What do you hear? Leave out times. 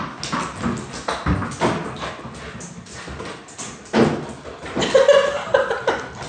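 German Shepherd puppy playing on a hardwood floor: a busy, irregular run of clicks and knocks.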